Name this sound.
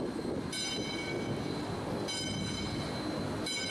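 locomotive bell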